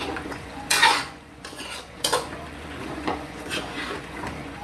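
A metal ladle scraping and knocking against a wok while stirring a thick stew of chicken gizzards and potatoes, in separate strokes, the loudest about a second in.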